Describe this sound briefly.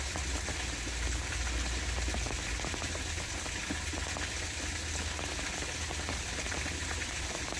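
Steady rain, a dense patter of many small drop hits.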